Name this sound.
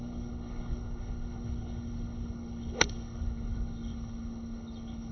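golf club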